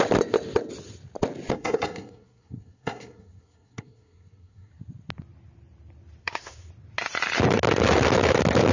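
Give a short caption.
A 1000-wala firecracker string going off packed inside a pressure cooker: long runs of rapid, dense crackling bangs.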